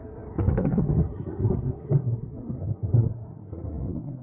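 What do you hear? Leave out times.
Thunder from an electrical storm: a long, loud rolling rumble that swells and fades several times.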